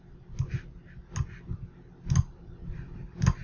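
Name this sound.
computer mouse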